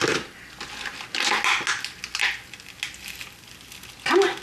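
Soap packaging crinkling and rustling in several short bursts as a glued-together three-pack of soap bars is pulled apart and handled.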